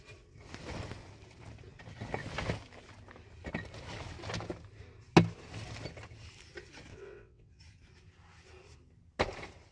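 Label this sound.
striking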